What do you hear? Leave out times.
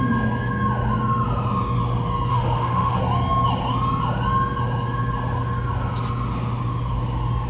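Emergency vehicle sirens from a responding Freightliner M2 ambulance and a Spartan Gladiator fire engine.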